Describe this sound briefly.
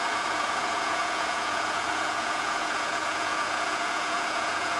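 Electric food processor motor running at a steady speed, an even whine, blending eggs while oil is drizzled in to emulsify them into mayonnaise.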